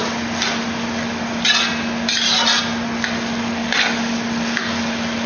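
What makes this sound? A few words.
spatula stirring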